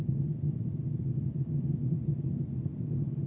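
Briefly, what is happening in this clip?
Steady low cabin drone of an Airbus A330 in flight, heard from inside the passenger cabin: its Rolls-Royce Trent 700 engines and the airflow over the fuselage make an even, unchanging rumble.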